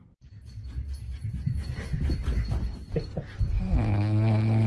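A dog snuffling at close range, then, near the end, a puppy snoring loudly with a steady, low drone.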